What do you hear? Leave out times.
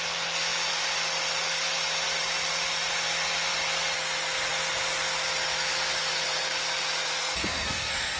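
Power grinder running steadily with a constant whine, its spinning abrasive wheel grinding rust off the steel jaws of old metal snips. The rough contact sound comes in stretches.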